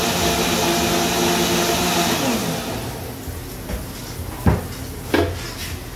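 Countertop blender motor starts suddenly at high speed and runs for a little over two seconds, then is switched off and spins down with a falling pitch. Two sharp knocks follow as the jar is lifted off the base.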